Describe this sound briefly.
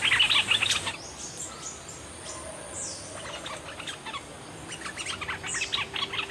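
Bulbuls calling in rapid chattering phrases.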